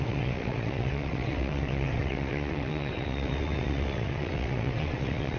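Ventilation fans in a broiler chicken house running with a steady low hum, with faint chirping from the large flock of broiler chicks over it.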